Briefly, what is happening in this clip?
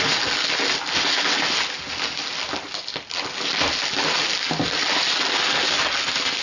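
Black plastic mailing wrap being torn open and pulled off a parcel by hand: a continuous run of crinkling and crackling plastic with many short sharp crackles.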